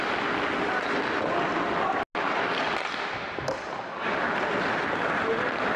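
Ice hockey rink noise during play: skate blades scraping the ice and sticks and pucks clacking, with a couple of sharp knocks in the middle. The sound cuts out for an instant a little under two and a half seconds in.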